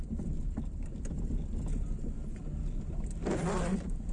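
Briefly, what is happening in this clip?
A steady low vehicle rumble.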